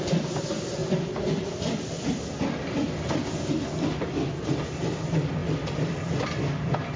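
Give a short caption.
A train running on the rails.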